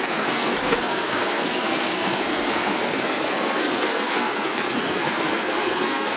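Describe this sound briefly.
Fast-flowing mountain stream rushing over rocks: a steady, even rush of water.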